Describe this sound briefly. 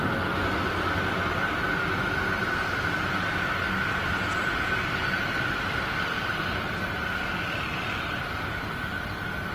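Narrow-gauge articulated tram approaching on a single-track line.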